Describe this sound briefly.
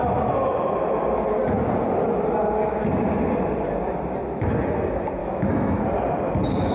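Basketball bouncing on a hardwood court in a large, echoing sports hall, with players' voices and calls heard throughout.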